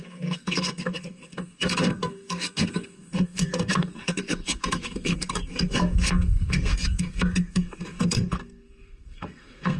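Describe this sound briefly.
A screwdriver and fingers clicking, tapping and scraping on the plastic clips and fittings behind a Triumph Tiger 800's headlight as they are worked loose, many irregular sharp clicks.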